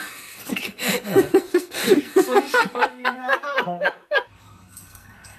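A person laughing in a quick run of short bursts, stopping abruptly about four seconds in.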